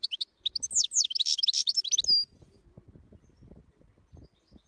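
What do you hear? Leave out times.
European goldfinch singing.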